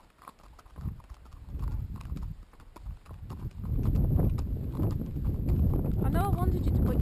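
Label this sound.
horse hooves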